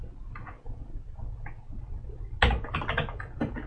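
Typing on a computer keyboard: a few faint keystrokes, then a quick run of louder keystrokes about two and a half seconds in.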